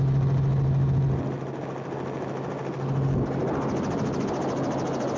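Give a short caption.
Helicopter in flight, heard from inside the cabin: a steady low hum under a wide hiss.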